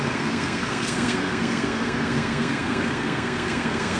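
Steady mechanical running noise with a low hum, holding an even level throughout.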